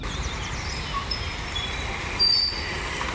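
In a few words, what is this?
street ambience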